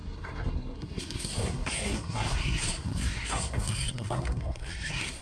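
Fishing reel being wound to retrieve a cast lure: the handle and gears turning with a steady mechanical whirr and fine clicking.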